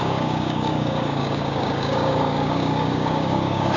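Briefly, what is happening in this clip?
A vehicle's engine running steadily while driving.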